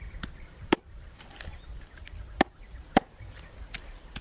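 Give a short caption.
A large knife chopping a snake into pieces on a round wooden chopping block.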